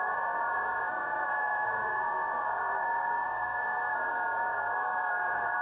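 Shortwave receiver audio from the 20 m amateur band: several steady data-mode tones at different pitches sounding together over radio hiss, the FT8 signals near 14.074 MHz.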